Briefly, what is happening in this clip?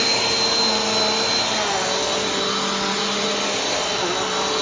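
Upright bagless vacuum cleaner running steadily while it is pushed over carpet: a constant motor hum with a thin high whine on top.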